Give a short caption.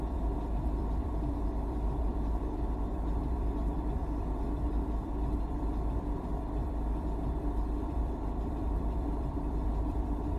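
Car engine idling at a standstill, heard from inside the cabin as a steady low hum.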